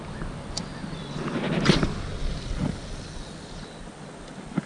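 Handling of a Shimano spinning rod and reel: a brief swishing rustle a little past one and a half seconds in and a few small clicks over a faint outdoor background.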